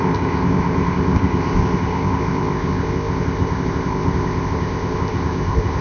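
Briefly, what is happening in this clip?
Inside the cabin of a Boeing 737 MAX taxiing, its CFM LEAP-1B engines running at low thrust with a steady hum over the rumble of the wheels on the taxiway.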